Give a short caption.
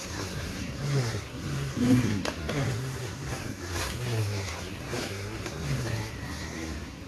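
Motor of a string trimmer cutting grass.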